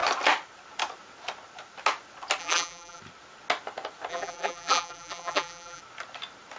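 Irregular sharp clicks and knocks of hard plastic parts being handled: a Nerf blaster and its battery box picked up, fitted and set down. A faint steady high tone runs underneath.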